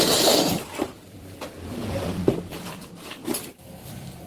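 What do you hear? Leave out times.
Workshop handling noise at a mortar-filled steel mould.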